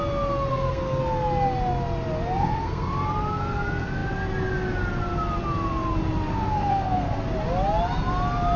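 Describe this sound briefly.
Fire engine siren heard from inside the cab while driving.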